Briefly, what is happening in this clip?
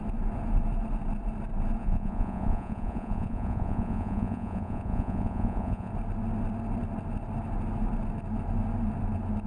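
Mazda MX-5's four-cylinder engine running steadily at cruising speed, with tyre and road noise, heard from a GoPro mounted on the car.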